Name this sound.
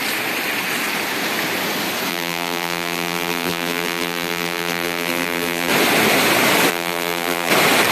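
stream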